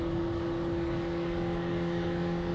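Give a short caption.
A 50 hp outboard motor pushing a small speedboat at speed.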